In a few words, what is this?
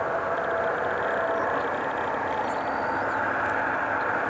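engine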